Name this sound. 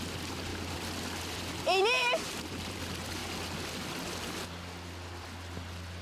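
stream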